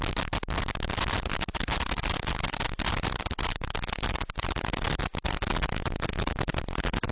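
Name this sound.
wind noise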